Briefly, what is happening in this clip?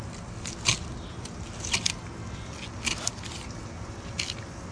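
Fillet knife slicing a redfish fillet off the backbone, with irregular crunching and scraping clicks as the blade works along the bones, over a steady low rumble.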